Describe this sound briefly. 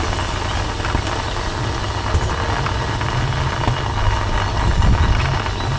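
Water boiling in a pot of eggs on a gas burner: a steady low rumble with scattered light clicks.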